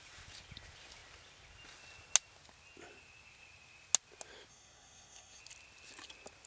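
A metal knife clicking sharply against a frying pan twice, with a few lighter taps and scrapes among the vegetables, over a quiet outdoor background.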